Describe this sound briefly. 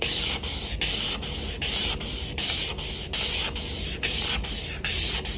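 Felt-tip marker scribbling back and forth on paper.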